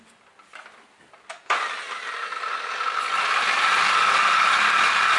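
A handheld electric sander is switched on with a sharp click about one and a half seconds in, then runs steadily, growing louder over the next few seconds as its pad sands a 3D-printed PETG plastic part. A few light handling knocks come before it starts.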